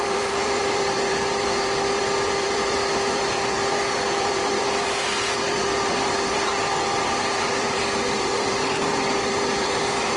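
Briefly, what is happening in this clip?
Vacuum cleaner running steadily with a high whine, its crevice nozzle sucking up sawdust from a wooden tabletop.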